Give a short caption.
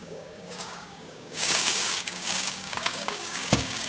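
Plastic rice-dispenser parts being handled.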